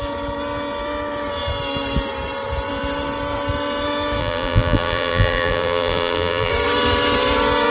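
Quadcopter's electric motors and propellers whining steadily in flight overhead, a stack of tones that drift slightly in pitch and grow a little louder near the end. A few brief low thumps sound at the microphone.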